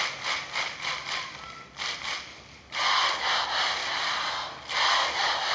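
A large crowd of students in a grandstand clapping fast and in time, about four claps a second. About two and a half seconds in, the crowd breaks into a loud massed shout that dips briefly and then swells again.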